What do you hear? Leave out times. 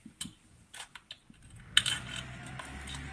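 Scattered small clicks and taps of a metal screw and hand tool against the plastic engine cover of a petrol core drill as the screw is fitted by hand.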